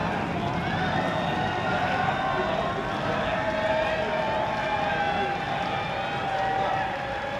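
Football supporters chanting together in the stand, a loud, unbroken mass of voices with long held notes in the middle.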